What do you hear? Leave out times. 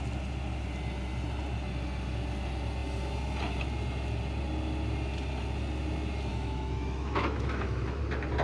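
Hitachi hydraulic excavator's diesel engine running steadily as it works.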